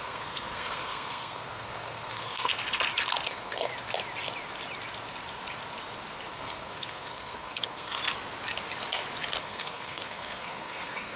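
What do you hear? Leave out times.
A steady high-pitched chirring of insects.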